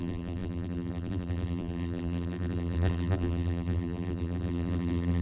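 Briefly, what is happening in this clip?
Railroad speeders (small rail motorcars) running along the track and approaching, their engines and rolling wheels growing steadily louder.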